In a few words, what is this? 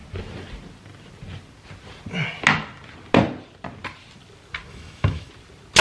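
staple gun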